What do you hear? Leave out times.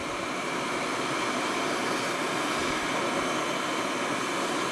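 Vacuum cleaner running steadily, its nozzle sucking caked dust out of the inside of a desktop computer case.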